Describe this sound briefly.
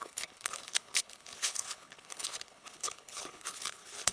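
Plastic packaging and gear crinkling and rustling as they are handled and rummaged through.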